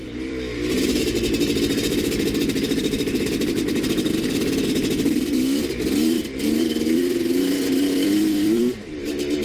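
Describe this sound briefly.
Maico 660 two-stroke single-cylinder dirt bike engine under way, revving up and falling back again and again as the throttle is opened and closed. There are brief dips where the throttle is shut off.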